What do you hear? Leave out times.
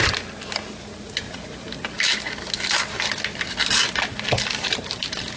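Plastic-and-cardboard blister packaging of a Pokémon booster pack being crinkled and torn open by hand: scattered crackles and rustles.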